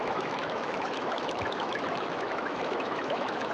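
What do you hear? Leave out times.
Running water of a stream, flowing steadily.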